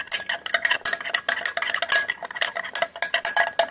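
A metal fork stirring liquid in a ribbed glass tumbler, clinking rapidly and irregularly against the glass wall, with the glass ringing briefly after each strike.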